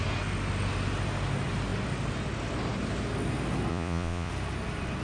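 Boeing 737 jet engines at takeoff power during the takeoff roll: a steady, loud rushing noise over a low rumble, with a thin high whine.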